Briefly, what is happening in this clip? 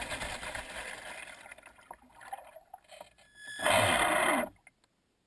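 Traxxas Spartan RC speedboat's brushless electric motor whining at speed.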